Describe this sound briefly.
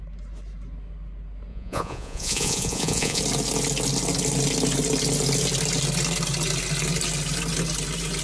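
Sphere top-loading washing machine: two short beeps from its control panel as buttons are pressed.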